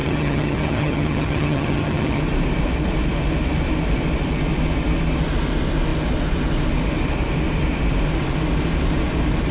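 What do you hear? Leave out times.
Steady rush of air over a glider's canopy heard inside the cockpit in flight.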